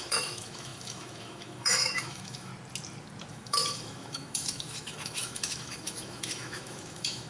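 Metal fork and spoon clinking and scraping on a ceramic plate while gathering instant noodles. A few sharp, ringing clinks come in the first half, the loudest about two seconds in, followed by lighter taps and scrapes.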